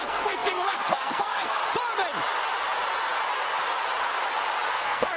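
Arena boxing crowd noise, a steady din with individual voices shouting over it in the first couple of seconds and again near the end, and a few sharp smacks of punches landing.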